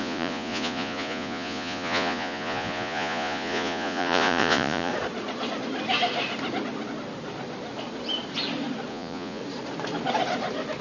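A flock of white doves and pigeons flying down into a garden: flapping wings with a few sharp wing claps. The wings are loudest in a rush about four and a half seconds in.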